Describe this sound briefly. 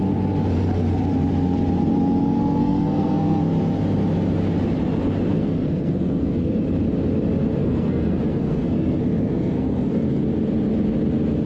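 Several sport motorcycle engines running at low revs while the bikes roll slowly together, their pitches holding mostly steady with small rises and dips.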